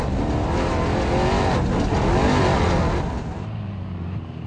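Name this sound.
race truck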